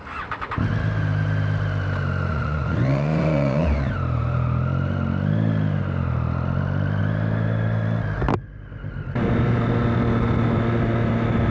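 Triumph motorcycle engine started: a brief cranking sound, then it catches about half a second in and runs, with revs rising and falling as it pulls away and a smaller rise a couple of seconds later. A sharp click comes near the three-quarter mark, the sound drops out briefly, then the engine runs steadily again.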